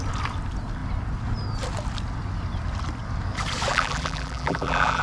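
A hooked redfish thrashing and splashing at the water's surface beside a kayak, over a steady low background noise; the loudest splash comes about three and a half to four seconds in.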